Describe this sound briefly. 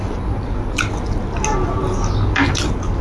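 Close mouth sounds of a person chewing a mouthful of rice and curry: soft wet squishing.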